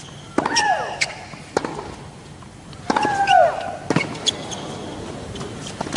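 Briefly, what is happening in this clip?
Tennis match sound: crowd applause between points, and in between the sharp pock of racquet strikes and ball bounces on a hard court, with players' short grunts and shrieks on their shots.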